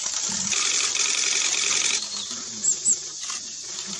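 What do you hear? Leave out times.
Loud buzzing of forest insects, starting and stopping in pulses.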